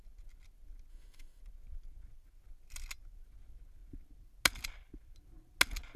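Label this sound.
shotgun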